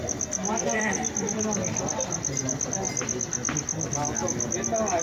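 Crickets chirping: a steady, high-pitched pulsing trill at about eight or nine pulses a second, over faint voices in the background.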